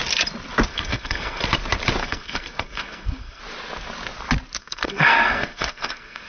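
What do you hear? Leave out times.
Ice axes and crampons striking into water ice in irregular sharp blows, with metal climbing gear jangling and bursts of scraping between the strikes.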